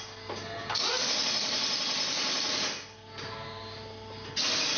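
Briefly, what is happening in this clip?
Compressed air hissing from a workshop pneumatic tool in two long bursts over a steady mechanical hum.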